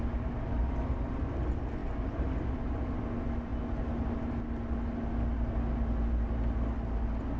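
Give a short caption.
JR 211 series 5000-number electric multiple unit running steadily along the line, heard on board: a constant loud rumble of the car on the rails with faint steady whining tones under it.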